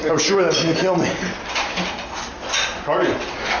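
Metal parts of a cable gym machine clanking and rattling as it is handled, with a few sharp clicks, one loudest about two and a half seconds in.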